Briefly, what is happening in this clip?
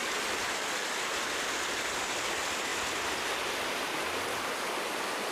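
Shallow river rapids rushing over rock ledges.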